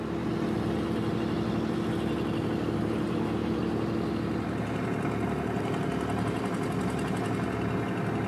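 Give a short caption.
A tugboat's diesel engines running with a steady, even hum.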